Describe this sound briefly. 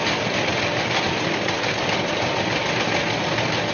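Large vertical band saw running steadily, its blade sawing through a log as it is pushed into the cut.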